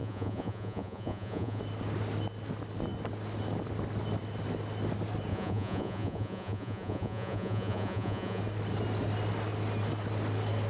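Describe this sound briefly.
Boat under way: its engine runs with a steady low drone while the wake churns and rushes behind the stern. Wind buffets the microphone throughout.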